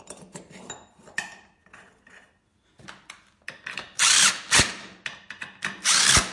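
Cordless drill-driver running screws into the valve cover on an air compressor pump head, in two short runs about a second and a half apart. Light clicks and clinks of the screws and parts being handled come first.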